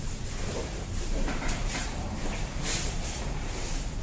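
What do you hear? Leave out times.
Handling noises as a patient is shifted on a padded treatment table.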